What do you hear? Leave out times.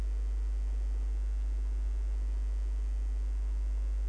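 Steady, loud low electrical hum, of the mains-hum kind, unbroken for the whole stretch with nothing else over it.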